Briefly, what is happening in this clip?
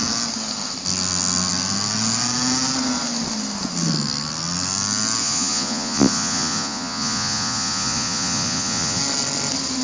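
Go-kart engine running hard, its pitch rising and falling with the throttle as the kart brakes and accelerates through the turns, with wind hiss on the onboard microphone.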